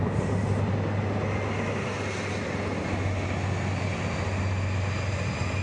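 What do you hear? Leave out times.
A Grand Central HST, diesel Class 43 power cars with Mark 3 coaches, passing slowly through a station platform.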